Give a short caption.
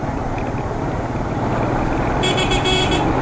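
Suzuki GS150 motorcycle's single-cylinder engine running steadily as it rides, getting slightly louder.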